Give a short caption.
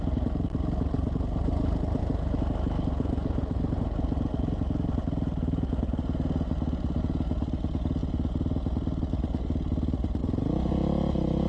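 Dirt bike engine heard from the rider's own helmet camera, running rough at low speed.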